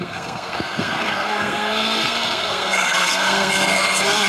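Skoda Fabia R5 rally car approaching at speed, its turbocharged four-cylinder engine growing steadily louder, then much louder about three seconds in as it reaches the bend.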